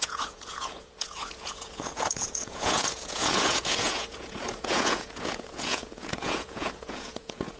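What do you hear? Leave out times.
A person biting and chewing freezer frost.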